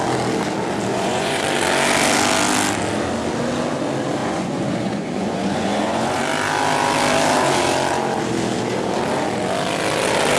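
Engines of several outlaw-class racing lawn mowers running hard around a short dirt oval, swelling loudly as they pass at the start, about one and a half seconds in, around six and a half to seven and a half seconds in and again near the end, and fading between passes.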